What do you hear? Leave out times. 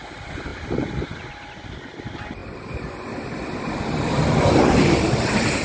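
Electric regional multiple-unit trains (Süwex Stadler FLIRT units) passing.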